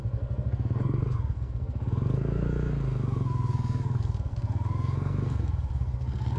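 Yamaha motorcycle engine running at low speed with the rider aboard, rising a little in pitch with light throttle about one and a half to two and a half seconds in and again near the end.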